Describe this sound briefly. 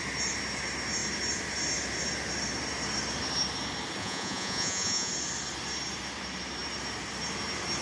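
Aircraft turbine engine running steadily: a constant rushing noise with a thin, high-pitched whine that holds one pitch.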